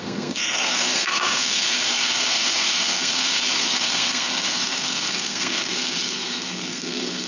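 Kodo millet dosa batter sizzling on a hot dosa tawa as a ladle spreads it in circles. The hiss starts suddenly about half a second in and slowly fades.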